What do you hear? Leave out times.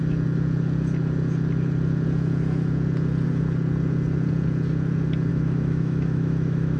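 A pair of Lipizzaner carriage horses being driven through a course.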